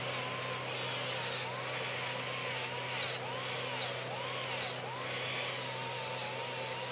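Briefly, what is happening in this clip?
Milwaukee angle grinder with a knotted wire cup brush spinning against a fresh weld on a steel pintle hitch.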